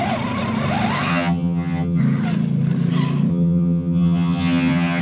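Electric motor and geared drivetrain of an RC scale crawler running steadily under load as it crawls up a dirt slope.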